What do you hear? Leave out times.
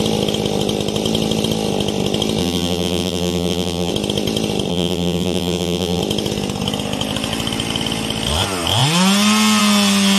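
STIHL MS 271 two-stroke chainsaw running at high throttle, ripping a log lengthwise along the grain.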